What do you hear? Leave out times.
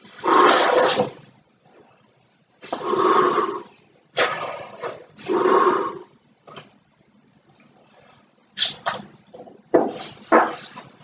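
A man inflating a large latex weather balloon by mouth.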